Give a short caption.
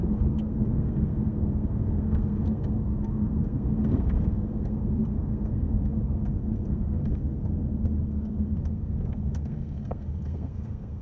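Peugeot 3008 heard from inside the cabin while driving.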